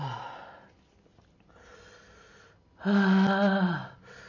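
A man breathing hard through his mouth, with a short falling groan at the start and a loud, drawn-out groan about three seconds in, from the burn of a Paqui One Chip Challenge chili chip.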